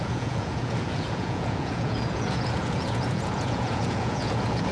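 Sulzer-engined mainline diesel locomotive running as it approaches slowly, a steady low engine rumble growing gradually louder.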